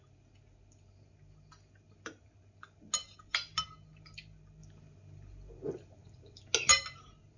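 Metal spoons clinking against ceramic bowls while eating: a few scattered sharp clinks, the loudest near the end.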